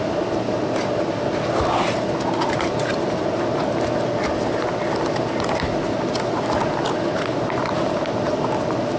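Scattered light clicks and taps of packaging and parts being handled during an unboxing, over a steady background hum.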